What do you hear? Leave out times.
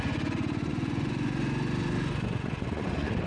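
BSA WM20's single-cylinder side-valve engine running under way.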